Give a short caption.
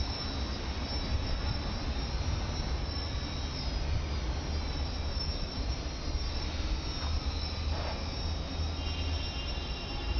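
Hexacopter's six brushless motors and three-blade propellers in flight, a steady high whine over a low, unsteady rumble.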